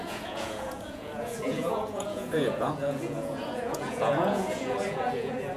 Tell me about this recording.
Kebab Restaurant - Strasbourg, Esplanade - Enregistrement Zoom H4N